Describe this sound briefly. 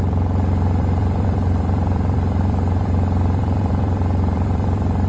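Gorenje UseLogic front-loading washing machine in its 1400 rpm final spin with a very unbalanced load: a loud, steady hum from the drum and motor.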